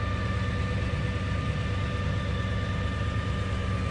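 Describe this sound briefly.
1964 Chevrolet El Camino's V8 idling steadily through its dual exhaust, with a thin steady whine above the low engine note.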